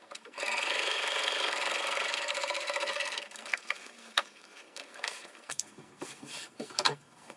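Brother electric sewing machine running for about three seconds as it stitches a pocket onto cotton fabric, a fast, even rattle of the needle mechanism that starts about half a second in and stops. It is followed by a few sharp clicks and light rustling as the fabric is handled.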